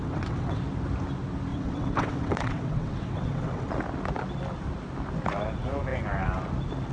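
Footfalls of a young horse moving around on sand footing, with a steady low hum behind and a single sharp click about two and a half seconds in.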